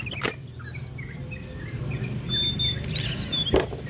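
Birds chirping over a steady low hum, with sharp knocks of plastic toy vehicles being set into a plastic storage bin: two close together near the start and a louder one near the end.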